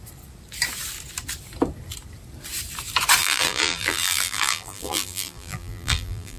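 Sheets of paper being handled and shifted over a comic book, a dry rustling in uneven spurts that is loudest a little past the middle, with a single light knock near the end.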